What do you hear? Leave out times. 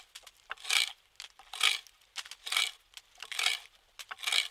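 Hand auger boring into a log.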